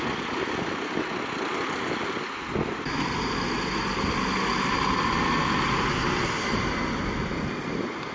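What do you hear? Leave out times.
Steady vehicle engine noise.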